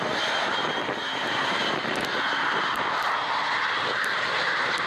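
Jet-powered semi truck's jet engines running at full power, a loud steady roar as it speeds down the runway, with a few short sharp clicks over it.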